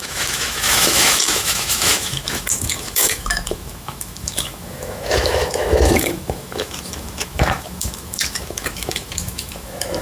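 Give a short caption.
Close-up eating of borscht.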